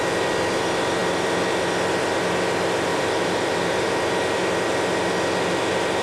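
Steady ship's engine-room machinery noise with the main engine stopped: a constant hiss and many unchanging hums from the running auxiliary machinery, such as the diesel generators.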